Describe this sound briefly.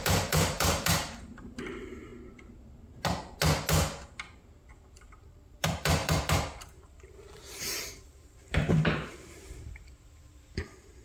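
A pin being tapped into the boom cylinder mount of an IMC Demag AC700 model crane.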